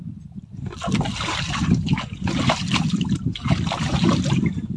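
Water splashing and sloshing against a small fishing boat, starting about a second in.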